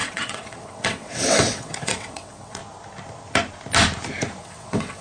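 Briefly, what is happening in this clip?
Plastic K'nex rods and connectors clicking as they are snapped together and set down on a wooden table, in scattered, irregular clicks and taps.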